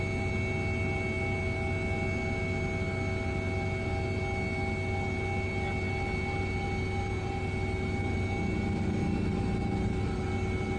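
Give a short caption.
Helicopter in flight heard from inside the cabin: a steady low drone with several constant high-pitched whining tones over it, unchanging throughout.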